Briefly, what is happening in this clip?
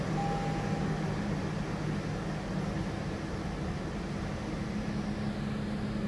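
Toyota 4Runner's 4.0-litre V6 idling steadily just after start-up, heard from inside the cabin, run to circulate fresh oil after an oil change.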